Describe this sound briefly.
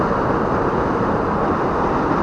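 Steady rush of sea waves washing against the rocks below, mixed with wind buffeting the camera's microphone.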